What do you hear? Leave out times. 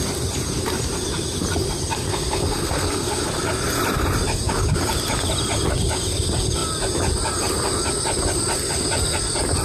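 Steady high-pitched insect chorus, with footsteps along a path.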